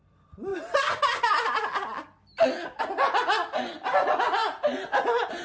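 A man laughing hard. It starts about half a second in, breaks off briefly near the middle, then carries on.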